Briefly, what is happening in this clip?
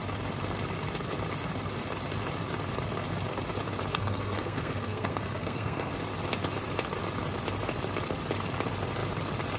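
Clams in chili-paste sauce sizzling steadily in a frying pan as they stir-fry.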